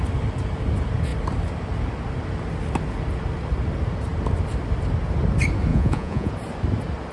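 Tennis rally: sharp pops of the ball being struck, about every second and a half, over a heavy rumble of wind on the microphone.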